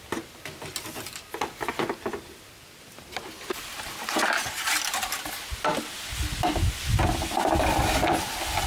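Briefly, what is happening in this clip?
Hollow bamboo poles knocking and clacking against each other as they are handled and stacked into a wall, in irregular clusters of sharp knocks with quiet gaps between.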